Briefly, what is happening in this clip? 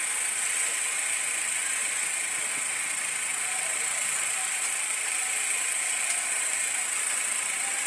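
Steady street noise: engines running and indistinct voices mixed into a constant hiss.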